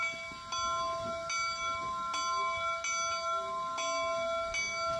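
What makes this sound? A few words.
locomotive bell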